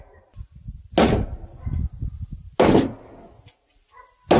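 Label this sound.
knocking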